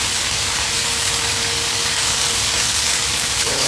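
Pork pieces sizzling in a wok: a steady, even hiss of frying fat.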